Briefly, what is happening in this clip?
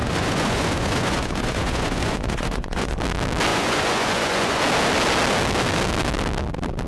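Strong wind buffeting the microphone: a loud, continuous rumble with hiss on top.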